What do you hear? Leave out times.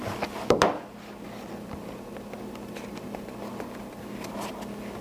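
Plastic roller rolled over gum paste on a foam roller pad, pressing it into a cutter.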